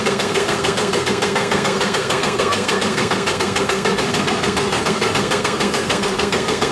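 Steam traction engine running, its exhaust chuffing from the stack in a fast, even beat of about seven or eight puffs a second, with a steady hum underneath.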